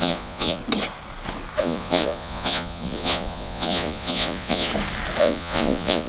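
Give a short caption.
Metal spatula stirring and tossing fried rice in a wok.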